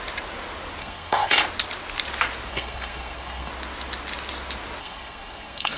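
Scattered small metallic clicks and ticks of brake plate screws and a Daiwa 7HT reel's side plate being handled and set in place by fingers, the loudest pair about a second in.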